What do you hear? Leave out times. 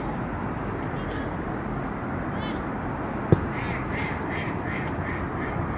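A duck quacking: a couple of single calls.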